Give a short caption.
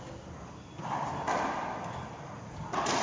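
Racquetball rally.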